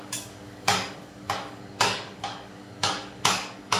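Metal rolled-ice-cream spatulas chopping banana slices on a stainless-steel cold plate: sharp metal clacks about two a second, each ringing briefly.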